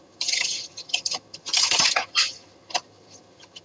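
Paper pages of an art journal being turned and handled: a run of short rustles and crackles, the loudest with a sharp knock about two seconds in.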